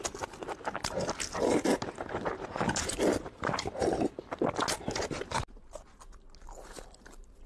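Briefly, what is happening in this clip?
Close-miked eating of meat on the bone.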